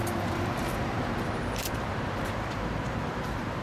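Steady outdoor street background with a low traffic-like rumble, and two brief sharp clicks, about one and a half seconds in and near the end.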